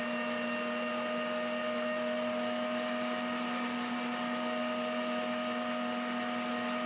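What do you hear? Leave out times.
Emsan electric stand mixer running at high speed, its whisk beating egg yolks and sugar into a foam: a steady motor whine that holds one pitch throughout.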